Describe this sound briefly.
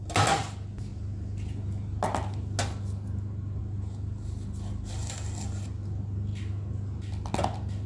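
Hands handling stationery.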